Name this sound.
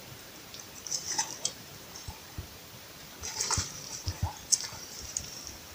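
clicks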